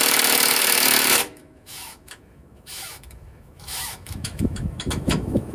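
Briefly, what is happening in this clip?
Milwaukee M18 cordless 1/2-inch impact wrench hammering the torsion bar bolts tight.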